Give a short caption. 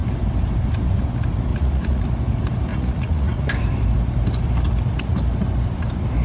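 Hands working a small carbon-fibre FPV drone frame apart: scattered light clicks and rattles of the plates and parts.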